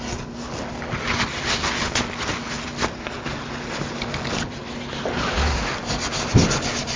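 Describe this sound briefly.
Toothbrush dipped in water scrubbing wet glue squeeze-out off a glued wooden joint.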